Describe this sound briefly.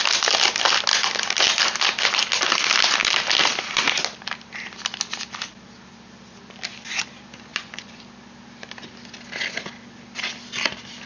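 Foil powder sachets and paper packaging crinkling as they are handled and torn open, in several bursts with light clicks and taps between.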